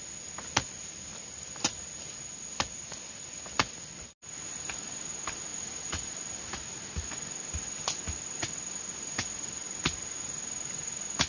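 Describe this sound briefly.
Steady high-pitched drone of insects, crickets or cicadas.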